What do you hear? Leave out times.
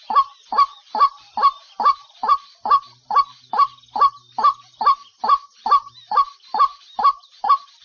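White-breasted waterhen calling.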